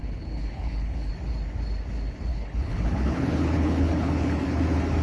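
FMWorld Bimo crawler combine harvester's engine running with a low rumble. About halfway through it revs up and becomes louder, settling into a steady, even hum.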